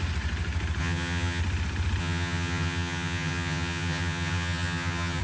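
Bajaj Dominar 400's single-cylinder engine starts on the electric starter and settles into a steady, evenly pulsing idle. It is running with an engine-oil flush additive mixed into the oil, to loosen dirt before the oil is drained.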